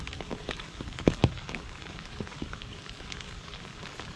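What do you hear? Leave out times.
Steady rain falling into a shallow puddle and onto wet leaves.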